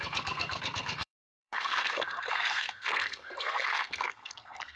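A small engine running with an even rapid beat, cut off abruptly about a second in; after a short gap, water splashing and sloshing in irregular bursts.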